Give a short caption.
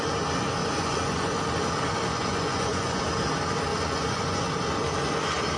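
Hose-fed gas torch burning steadily with a rushing hiss as it heats copper pipe and brass fittings for soldering.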